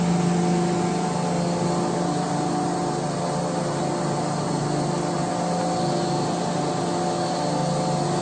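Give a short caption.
Loud, steady drone of blast furnace cast house machinery, several held tones with one that pulses on and off.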